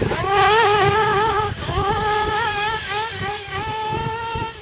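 Small two-stroke nitro glow engine of a GS Racing Storm Evo RC buggy (.21 / 3.5 cc, on 16% nitro fuel) running at high revs. Its pitch dips just after the start as the car passes, then rises and falls with the throttle, and the engine grows fainter near the end as the car moves off.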